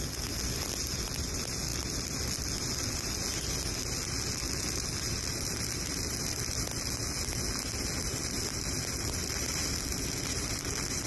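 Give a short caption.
Stick (SMAW) welding arc on a 7018 electrode, a steady crackle and sizzle as the third pass of a horizontal groove weld is run.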